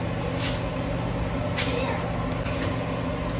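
A steady low mechanical hum with hiss, from a running kitchen appliance or fan, with a few faint light clicks.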